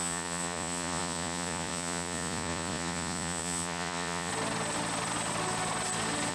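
Helicopter running close by: a loud, steady rotor and engine noise with a low drone that shifts about three and a half seconds in.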